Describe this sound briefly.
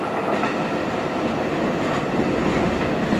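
Freight train of covered hopper wagons rolling past at close range.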